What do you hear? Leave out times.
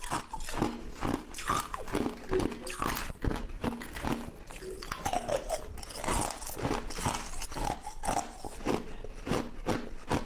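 Crushed ice being bitten and chewed close to the microphone: a dense, continuous run of sharp crunches and cracks as the pieces shatter between the teeth.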